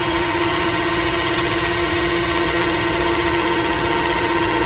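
Steady machine hum at a constant pitch, with one faint click about one and a half seconds in.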